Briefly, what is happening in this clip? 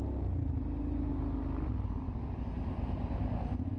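ATV engine running, revving up several times with rising pitch.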